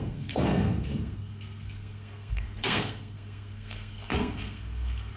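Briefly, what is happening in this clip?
A few loud bangs and thuds that ring briefly in a hall.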